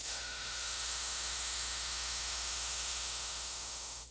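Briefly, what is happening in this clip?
Eastern hognose snake (black phase) hissing in a defensive bluff display.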